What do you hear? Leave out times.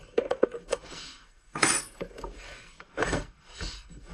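Workshop handling noise: clicking and rustling of wires and plastic connectors inside a model boat's hull.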